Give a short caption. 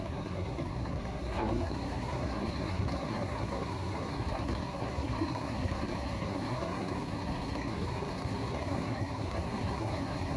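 Scania tipper truck's diesel engine running while the hydraulics tip the body to one side.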